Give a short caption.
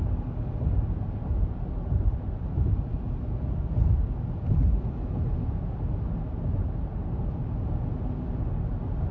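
Steady road noise heard from inside a car cruising at highway speed: a low, even rumble of tyres and engine.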